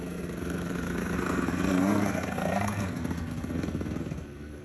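Two-stroke KTM dirt bike engine revving as it is ridden, the pitch climbing to its loudest about two seconds in, then rising and falling with the throttle and easing off near the end.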